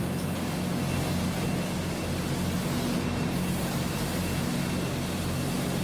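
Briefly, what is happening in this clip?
Steady, loud machine din of a running sugar-pack conveyor line and Multi Baler 300 baling machine, with a constant low hum and a faint thin high whine.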